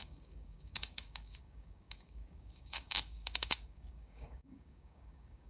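Fine metal tweezers clicking and tapping in quick clusters of sharp ticks while handling tiny candy-topping pieces. The clicks stop about three and a half seconds in.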